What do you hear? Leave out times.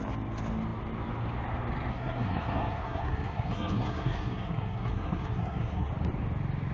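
Steady low rumble of road traffic.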